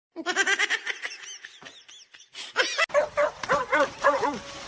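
A person laughing in rapid pulses. About three seconds in, this gives way to a dog whining and yipping in short, quick rising-and-falling calls.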